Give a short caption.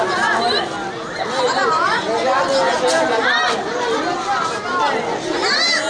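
Chatter of many children's voices at once, overlapping talk and high calls rising and falling without a break.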